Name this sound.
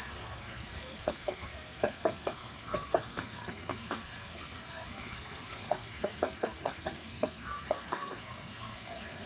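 woodpecker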